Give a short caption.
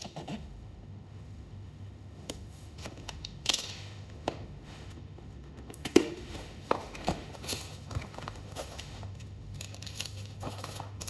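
Plastic packaging crinkling and tearing as a phone box is unwrapped, with scattered clicks and taps from handling the cardboard box.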